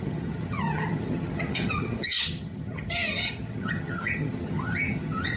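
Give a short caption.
A young green parakeet calling: a steady run of short chirps and squawks.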